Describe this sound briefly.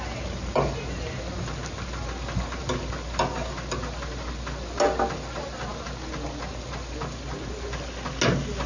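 Twisted glutinous-rice doughnuts (chapssal kkwabaegi) deep-frying in a fryer of hot oil, a steady sizzle.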